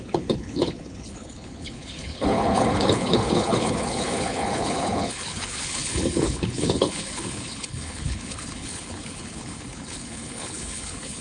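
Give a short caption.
Gas wok burner of a street stir-fry stall running at full roar in two stretches. Each stretch cuts off suddenly, and between them a quieter steady rush runs on. Scattered clanks and scrapes of a metal spatula against the wok come through.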